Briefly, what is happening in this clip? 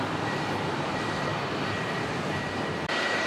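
Boeing 757 jet engines running at taxi power: a steady high whine over a broad rush of jet noise.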